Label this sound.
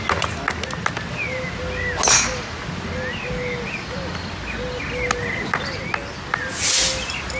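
golf swing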